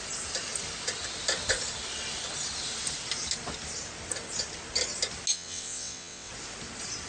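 Metal tongs clicking and tapping against a charcoal grill's grate and a plate as meat is laid on the grill, with one sharp clack a little past halfway. Birds chirp faintly in the background.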